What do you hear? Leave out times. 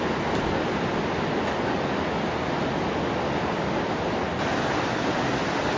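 Niagara River rapids rushing, a steady even roar of churning white water.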